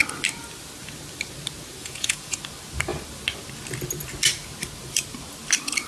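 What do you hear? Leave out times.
Knife blades being slid and worked down both sides of the shackle of a brass Asec Security padlock to bypass its locking mechanism: scattered light metal clicks and scrapes.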